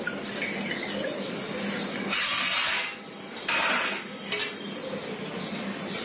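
Water sloshing and splashing in a steel pot as okra pods are rubbed and washed by hand, with two louder splashes near the middle.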